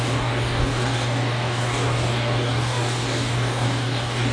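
Steady low hum and hiss of restaurant kitchen machinery, with one faint knock about half a second in.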